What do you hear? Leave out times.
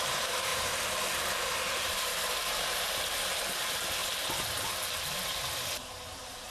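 Washed, soaked rice poured into hot ghee in a pressure cooker, sizzling and crackling hard.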